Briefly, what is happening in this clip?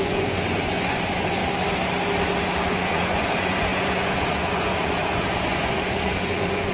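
A steady mechanical hum with a constant low drone, like an engine or motor running, over street noise.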